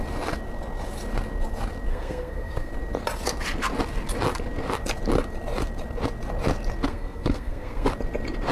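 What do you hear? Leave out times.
Freezer frost being bitten and chewed close to the microphone.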